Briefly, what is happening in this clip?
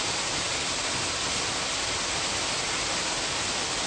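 Virje waterfall pouring into its plunge pool: a steady rush of falling water.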